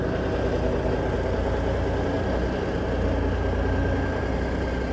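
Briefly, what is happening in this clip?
Peterbilt semi truck's diesel engine running as the truck creeps slowly forward.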